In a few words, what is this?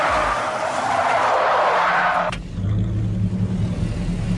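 car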